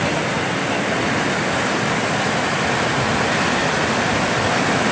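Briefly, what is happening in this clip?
Sea surf breaking and washing over a rocky shore.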